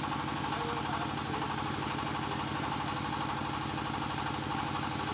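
Portable soil-sampling drilling rig's on-board engine running steadily at a constant speed.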